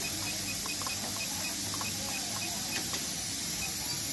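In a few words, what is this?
control panel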